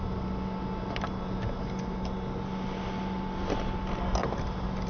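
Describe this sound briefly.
Hand socket ratchet clicking in quick runs as bolts are loosened.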